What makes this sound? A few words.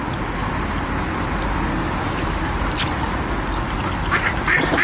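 duck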